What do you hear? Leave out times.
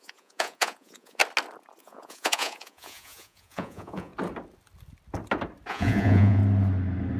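Wooden knocks and clunks of firewood logs being loaded into a pickup bed, a string of separate hits.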